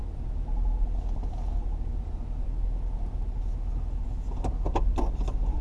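Car engine idling, heard from inside the cabin as a steady low rumble. About four and a half seconds in come a few sharp clicks and rustles as a cardboard sandwich box is handled.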